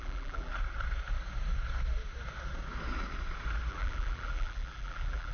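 Wind buffeting the microphone of a camera carried by a downhill skier, a steady uneven rumble, with the hiss of skis sliding over packed snow.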